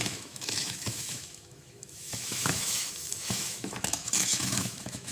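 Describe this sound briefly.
Brown paper wrapping and packing tape being torn and peeled off a cardboard box by hand, with crinkling and ripping and irregular clicks.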